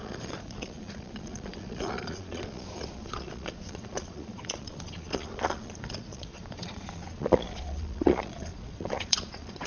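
Close-miked chewing of pizza, with scattered crisp crunches and wet mouth clicks. About six to eight seconds in comes a sip of cola through a straw.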